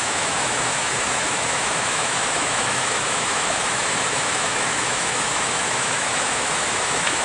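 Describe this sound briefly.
Steady rushing of a stream tumbling down small cascades between boulders.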